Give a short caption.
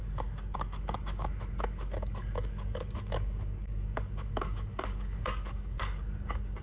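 Cardboard toy boxes and small plastic figure parts being handled.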